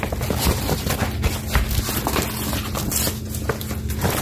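Irregular light knocks and clicks, with a steady low hum beneath.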